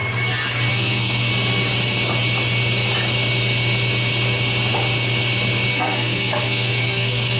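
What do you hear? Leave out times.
Table saw running steadily while ripping strips off a sheet of Baltic birch plywood.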